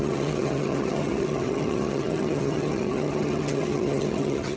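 Steady mechanical hum with a faint low drone, running evenly, then stopping abruptly near the end.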